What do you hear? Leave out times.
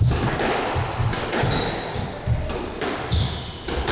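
Squash rally.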